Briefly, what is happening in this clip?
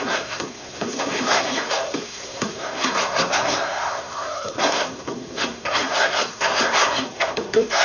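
An egg frying in hot oil in a non-stick pan with chopped chillies, shallots and spring onions.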